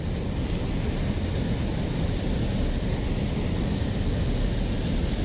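Steady rushing water of a river with a small waterfall.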